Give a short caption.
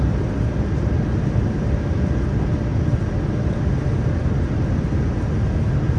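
Steady low rumble of a Boeing 787-9 airliner in flight, heard from inside the aircraft: airflow and engine noise at an even level, with a few faint clicks.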